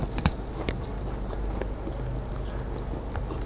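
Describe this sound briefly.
Puffed rice (muri) mixed with ghugni being chewed, while fingers stir the mixture on a steel plate, giving many small scattered crunches and clicks.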